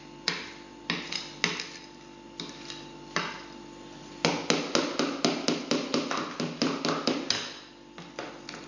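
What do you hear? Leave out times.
A metal utensil beating yogurt cake batter by hand in a bowl.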